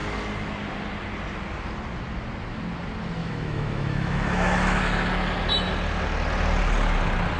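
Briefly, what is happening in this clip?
Street traffic: motor vehicle engines running.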